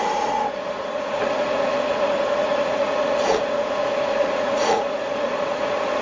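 Wood lathe running with a steady tone while a hand-held turning tool cuts and scrapes the spinning wood, a continuous rasping hiss with a couple of short ticks around the middle.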